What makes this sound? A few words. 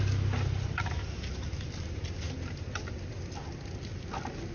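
vehicle engine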